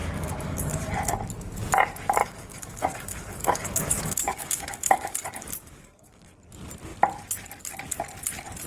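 Stone pestle grinding wet spinach leaves on a ribbed stone slab (sil-batta): a rhythmic scraping rub with knocks, bangles clinking on the wrists, and short squeaks. The steady rubbing stops about halfway through and goes quiet briefly, then single knocks go on.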